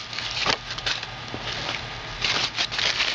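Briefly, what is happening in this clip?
Plastic bag crinkling and crackling steadily as it is squashed down inside a hand-worked Lego compactor, a dense run of small crackles.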